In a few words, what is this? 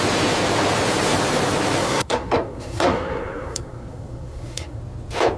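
hand tool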